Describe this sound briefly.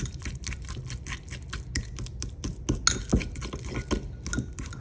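A fork mashing and stirring soft garlic butter in a small ceramic bowl, its tines clinking and scraping against the bowl in quick, irregular taps.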